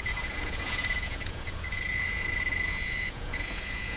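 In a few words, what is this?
pinpointer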